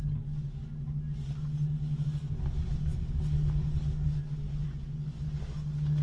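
Gondola cabin running along its cable with a steady low hum and rumble. There is a short rattle just after the start as it passes a pylon, and a few sharp clicks near the end.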